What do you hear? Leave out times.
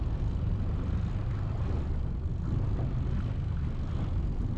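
Outboard motor running steadily, a low drone mixed with wind on the microphone.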